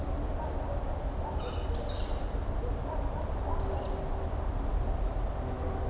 Zoom H4n, calling chick. 3rd World Listening Day.